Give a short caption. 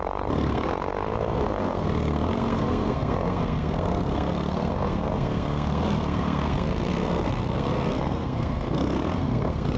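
Sport quad's engine, heard close up from on board, revving up and down as it is ridden hard through corners and straights, over a steady rush of wind and dirt noise.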